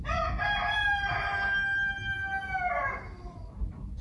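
A rooster crowing once: one long call of about three seconds that falls in pitch at the end.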